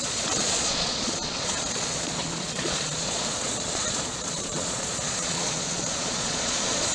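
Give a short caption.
Ocean water rushing and lapping around a stand-up paddleboard, with wind, as a steady wash of noise.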